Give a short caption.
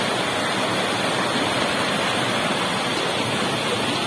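Creek water rushing steadily over rocks in a small cascade.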